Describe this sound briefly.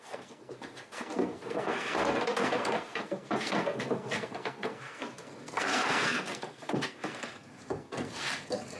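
Quarter-sawn oak drop-leaf table being manhandled and turned over: irregular wooden bumps, knocks and scraping against the bench and dolly.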